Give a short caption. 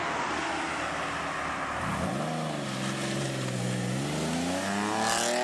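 Performance car engines accelerating away one after another, three main runs in turn. Each run climbs steeply in pitch, dips at a gear change and climbs again before fading.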